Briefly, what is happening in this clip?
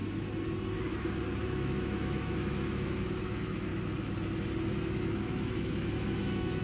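Claas Jaguar 970 self-propelled forage harvester chopping maize, its engine and chopper running steadily under load.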